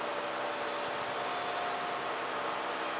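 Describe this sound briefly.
Ambience of an indoor football hall: a constant rushing noise with a steady hum, and distant voices of players and spectators.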